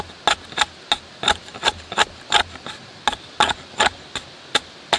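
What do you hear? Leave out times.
Hatchet chopping into a fresh log, hewing a flat face on it.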